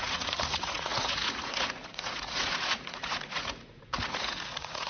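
Masking paper crinkling and rustling as it is pressed and folded by hand against the edge of a panel, easing off briefly about four seconds in.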